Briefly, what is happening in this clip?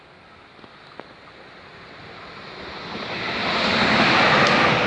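A vehicle passing close by.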